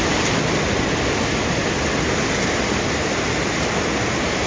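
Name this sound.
ocean waves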